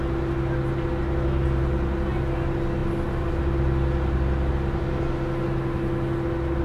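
Open car ferry's diesel engines running steadily while under way: an unbroken low drone with a few fixed hum tones.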